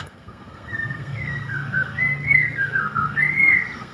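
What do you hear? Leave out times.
A quick run of short whistled notes, each sliding up or down, over a faint outdoor background.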